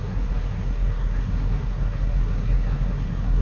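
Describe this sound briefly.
A steady low hum that holds unchanged throughout, with a few faint small clicks over it.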